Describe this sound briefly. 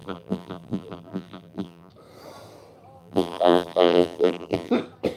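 A man coughing hard in two fits of rapid, rough coughs.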